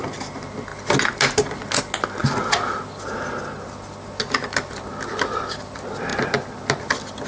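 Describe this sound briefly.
Scattered light clicks and taps of clear acrylic case panels being handled and pressed onto an oscilloscope kit's circuit board.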